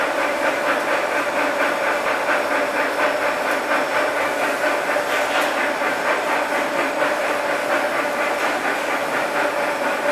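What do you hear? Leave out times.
Polypropylene filament extrusion line running: steady, loud machine noise with a constant mid-pitched tone and a fast, even flutter.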